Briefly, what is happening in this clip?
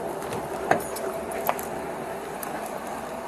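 Steady hum of idling vehicles.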